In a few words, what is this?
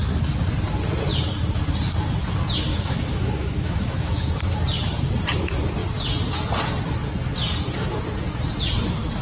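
bird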